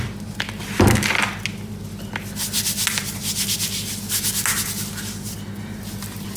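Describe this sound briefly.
Gloved hands mixing dried fruit into a crumbly flour, suet and sugar mix in a plastic mixing bowl: irregular rustling and scraping, with a few knocks against the bowl.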